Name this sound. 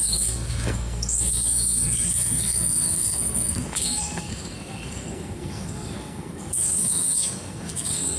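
animal call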